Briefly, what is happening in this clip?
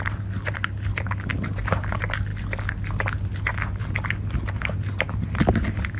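French bulldog puppy eating wet food from a bowl.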